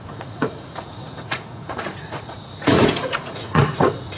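Basketball bouncing on an asphalt driveway: a few faint taps, then three loud bounces in the last second and a half.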